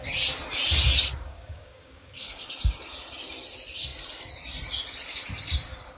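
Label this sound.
lovebird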